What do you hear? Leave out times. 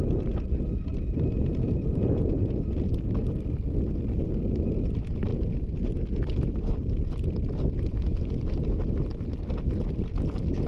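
Mountain bike riding down a rough, steep trail: tyres rumbling over stones and the bike rattling with many small knocks, mixed with wind buffeting the microphone.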